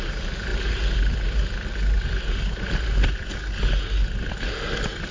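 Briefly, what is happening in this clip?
Mountain bike rolling along a dirt forest trail, with wind buffeting the microphone and the steady noise of tyres on the ground, broken by a few sharp clicks and knocks as the bike jolts over bumps.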